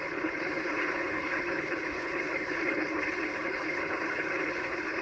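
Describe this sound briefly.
Steady hiss of 80-metre band noise from an Icom HF transceiver receiving single sideband, held to the narrow voice passband of the receiver, heard between transmissions.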